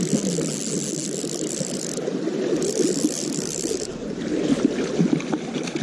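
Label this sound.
fly reel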